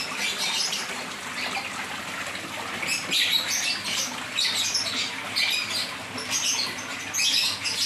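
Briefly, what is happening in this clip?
Steady splash of a small waterfall pouring into a fish pond, aerating the water, with birds chirping in short high calls on and off over it.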